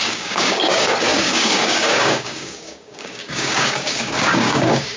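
Cardboard shipping box being handled and opened, its flaps rustling and scraping, in two spells with a short lull about three seconds in.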